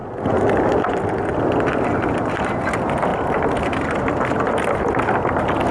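A small jack smelt hauled up on a light spinning rod and landed on a wooden pier: scattered sharp clicks and taps, the sharpest about a second in and a cluster a little before the end, over a steady wash of wind and water.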